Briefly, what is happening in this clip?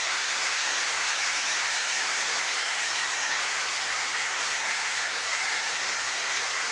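A large audience applauding.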